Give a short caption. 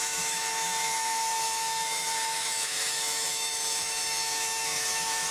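CNC router carving a wooden door panel: the spindle runs with a steady high whine over the continuous rasp of the cutter milling grooves in the wood.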